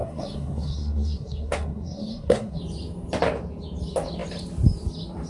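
Small sharp metallic clicks and taps, a screwdriver working the screws on a motorcycle's contact-breaker points plate, with one low thump about four and a half seconds in. Birds chirp throughout in the background.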